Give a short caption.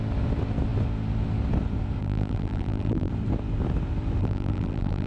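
Scrambler motorcycle's engine running steadily at cruising speed, heard from the rider's seat, with heavy wind buffeting the microphone.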